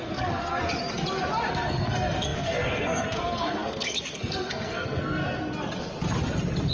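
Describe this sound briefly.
Indoor volleyball rally: repeated sharp hits of the ball, with players' shouts and voices echoing in a large sports hall.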